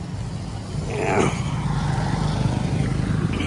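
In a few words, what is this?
motorcycle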